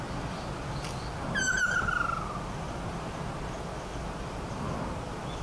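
Male Ryukyu ruddy kingfisher giving one trilled call about one and a half seconds in, falling in pitch over about a second. It is a call to a female.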